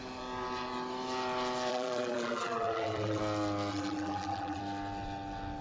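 Propeller-driven RC scale model of a Morane-Saulnier D-3801 fighter flying past. It gives a steady tone that drops in pitch about two to three seconds in as it goes by, loudest around that moment.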